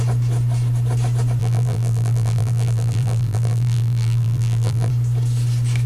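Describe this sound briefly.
Pencil scratching and rubbing on paper in short, irregular strokes as a sketch is drawn. A steady low hum runs underneath and is the loudest thing heard.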